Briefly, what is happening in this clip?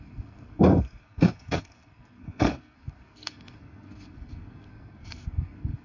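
Handling of a small wire-and-bead spinner lure and pliers: about half a dozen sharp metal clicks and taps, with light rustling between them.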